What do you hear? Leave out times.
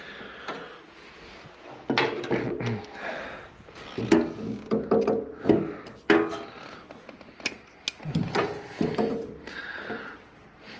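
Hand tools and metal fittings clinking, scraping and rubbing as water-pump pliers are worked among hydraulic hoses and fittings, with irregular knocks throughout.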